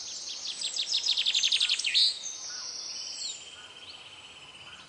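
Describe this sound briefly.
Songbirds singing: many short chirps and high trills.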